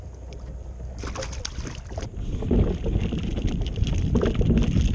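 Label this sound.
fish splashing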